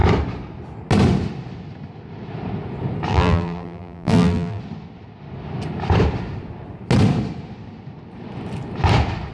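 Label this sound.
fireworks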